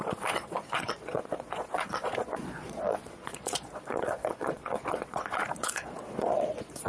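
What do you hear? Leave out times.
Close-miked eating sounds: chewing and biting chewy rice cakes and glass noodles in a creamy rosé sauce with melted cheese, giving dense, quick, wet, sticky mouth clicks.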